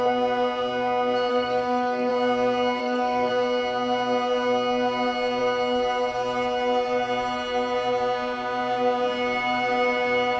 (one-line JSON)
{"title": "berlin, flughafenstr., staalplaat - staalplaat: michael northam playing", "date": "2009-04-30 22:55:00", "description": "30.04.2009 22:55 concert by michael northam", "latitude": "52.48", "longitude": "13.43", "altitude": "55", "timezone": "Europe/Berlin"}